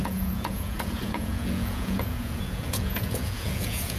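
A cleaver chopping roast meat on a chopping block: sharp knocks about two or three a second, then fewer and more spaced out after about a second and a half, over a steady low rumble.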